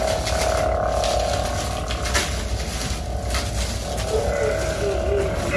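An Ultrasabers Initiate lightsaber, blade lit, humming steadily from its sound board, with wavering swing tones as it is waved and a louder clash-like burst near the end. Plastic wrap crinkles faintly underneath.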